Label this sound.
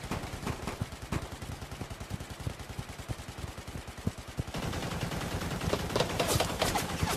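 gunfire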